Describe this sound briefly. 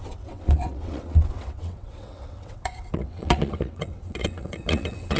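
Spare tire on a steel wheel set down into the cargo-floor well with a couple of dull thumps.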